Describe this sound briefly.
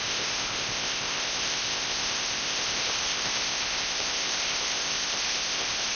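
Steady, loud static-like hiss, strongest in the treble, with no engine note, voice or other event.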